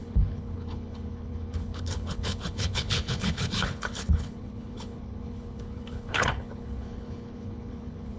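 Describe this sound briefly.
A small knife scraping and peeling the dry, papery skin off an onion, in two runs of quick scratchy strokes, with a few single clicks. A steady low hum runs underneath.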